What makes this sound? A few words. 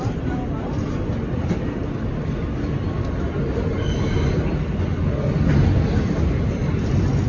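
subway train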